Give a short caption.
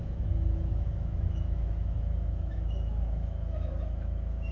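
Blackpool heritage double-decker tram running along, heard from aboard: a heavy low rumble of wind buffeting the smartphone microphone over a steady running hum.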